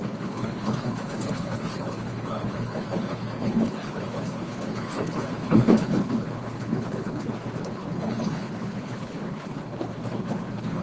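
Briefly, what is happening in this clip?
A JR 485-series electric train's running noise heard from inside the passenger car: a steady low rumble of wheels on rail.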